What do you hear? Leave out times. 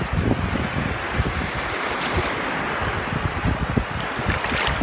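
Wind gusting against the microphone in uneven low rumbles, over small waves lapping at a pebbly water's edge, with a few brief splashes.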